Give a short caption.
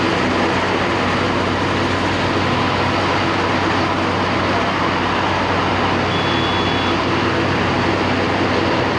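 Jet engines of a Himalaya Airlines Airbus A320 on approach and landing.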